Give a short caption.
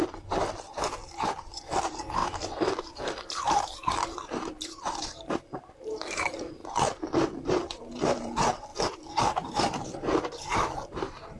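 Someone bites and chews hard frozen green ice pieces, making dense, irregular crunching and crackling.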